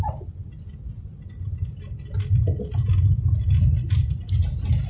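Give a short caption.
Low rumble of a car driving, heard from inside the cabin, with scattered light clicks and rattles.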